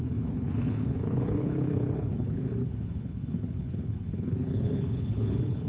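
Motorcycle engines running together in a steady low rumble, with some rising and falling in the engine note.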